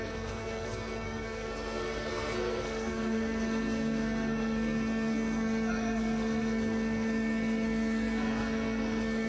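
Hydraulic scrap-metal baler's power pack, an electric motor driving the hydraulic pump, running with a steady pitched hum that grows louder about three seconds in.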